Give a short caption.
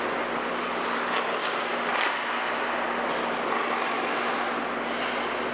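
Ice hockey rink sounds: a steady hiss of skates on the ice over a constant low hum, with a few sharp clacks of sticks and puck.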